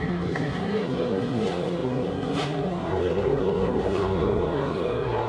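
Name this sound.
drone music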